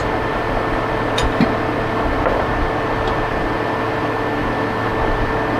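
Steady background hum and hiss with two faint constant tones, and a few faint clicks from hands handling the hammer-mill crusher's steel cover, about one and a half seconds in and again near two and a half seconds.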